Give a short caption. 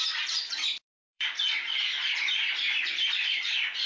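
A dense chorus of many birds chirping and squawking over one another without pause.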